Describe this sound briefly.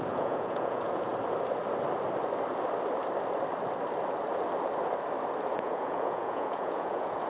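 Heavy monsoon-style downpour: a loud, steady rush of rain pouring down and splashing on surfaces, with a few faint drop ticks.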